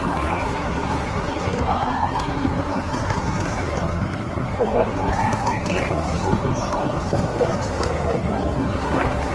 Nürtingen, Deutschland - rowing strokes
The local rowing club (RCN) is located on the other side of the river 'Neckar'.
Equipment: Sony PCM-D50